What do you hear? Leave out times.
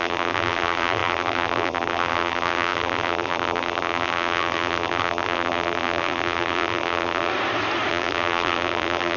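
Walnut hulling machine running: a dense, steady rattle of walnuts tumbling against its grater-sheet drum and peeling blades, over a constant low hum from its electric motor and gearbox.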